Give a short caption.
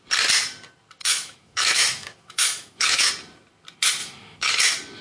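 Glock 17 slide on a 3D-printed frame racked back and snapped forward over and over, with the trigger dry-fired in between.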